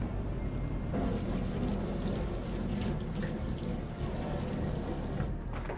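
Kitchen tap running into a stainless steel sink while a gloved hand is rinsed under the stream. The water starts about a second in and cuts off near the end.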